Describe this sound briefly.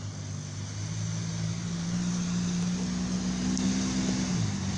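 A USPS Grumman LLV mail truck's engine running as the truck drives up close, growing louder.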